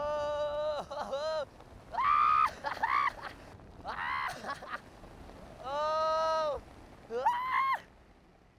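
A person whooping and yelling wordless high "ooh" calls. A long rising call is held for almost two seconds, then comes a string of shorter calls, with one more long call about six seconds in.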